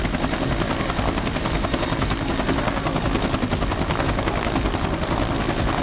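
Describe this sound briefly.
Helicopter running at lift-off power, the steady chop of its rotor filling the sound as it rises off an offshore helideck and flies away.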